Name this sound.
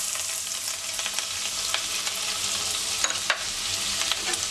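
frying onions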